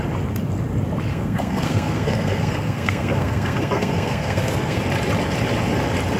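Steady low rumble of wind on the microphone, with water lapping against shoreline rocks and a few faint clicks.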